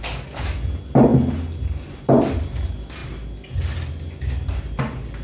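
Kitchen handling sounds at a steel sink while vegetables are peeled with a knife: three dull knocks, about one, two and five seconds in, over a low steady hum.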